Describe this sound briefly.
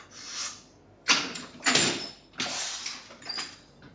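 Sound of a set of single-arm landmine presses.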